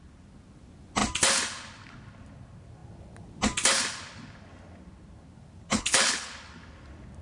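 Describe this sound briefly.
Taipan Veteran II Tactical .25-calibre PCP air rifle firing 60-grain slugs.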